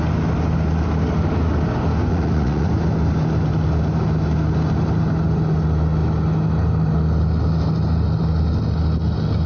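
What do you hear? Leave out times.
Malkit combine harvester running steadily while cutting wheat: engine and threshing machinery.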